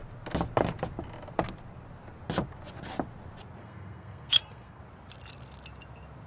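Glassware clinking: a run of sharp taps and knocks over the first three seconds, then one bright ringing clink about four and a half seconds in, and a few light clinks a second later.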